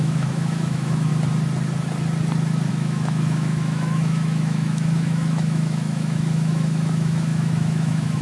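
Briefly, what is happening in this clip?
A steady, unchanging low mechanical hum, like a motor running at constant speed.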